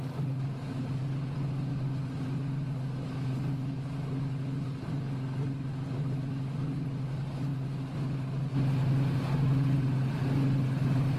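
Mercury 225 outboard motor running steadily with the boat underway: a low, even drone over the rush of water and wind. It gets a little louder about eight and a half seconds in.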